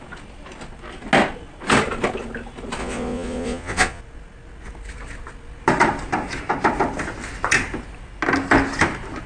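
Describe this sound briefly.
Plastic panels and parts of a Daikin humidifying air purifier being handled and fitted back into place, with sharp plastic clicks and snaps.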